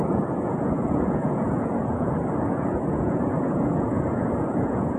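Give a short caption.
Steady low background noise, like a machine or fan hum, with no breaks or changes.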